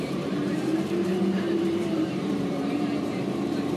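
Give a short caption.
Diesel engine of a 2007 Orion VII transit bus, heard from inside the cabin.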